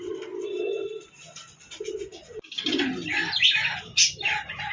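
Pigeons cooing: two low rolling coos in the first half. After a sudden break about two and a half seconds in, louder, higher-pitched chirping calls join them.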